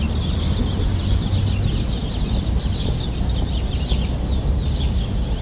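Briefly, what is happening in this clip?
Many small birds chirping and twittering without a break, over a steady low rumble.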